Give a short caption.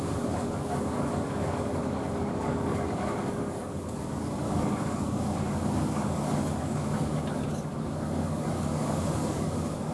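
Intercity bus's diesel engine heard from inside the cabin, running at highway speed as a steady drone under road noise.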